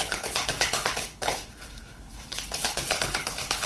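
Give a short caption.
Tarot cards being shuffled in the hands: two spells of rapid papery flicking and clicking, with a short pause between them.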